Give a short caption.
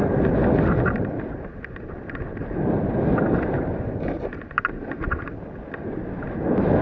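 A snowboard carving turns through powder.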